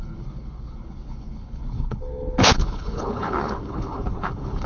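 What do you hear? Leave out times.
A car collision heard through a dashcam.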